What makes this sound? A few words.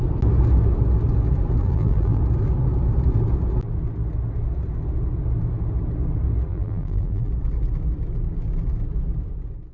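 car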